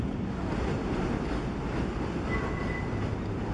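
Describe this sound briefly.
1920s BMT Standard and D-type Triplex subway cars running on elevated track: a steady rumble of wheels and motors with rail clatter.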